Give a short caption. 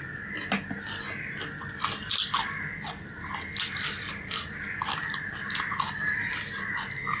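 A person biting and chewing raw carrot pieces: a quick, irregular run of crisp crunches.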